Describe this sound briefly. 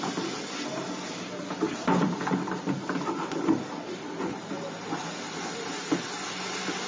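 Chopped tomato, carrot and onion sizzling in oil in a saucepan while a silicone spatula stirs them, with a few sharp taps of the spatula against the pan.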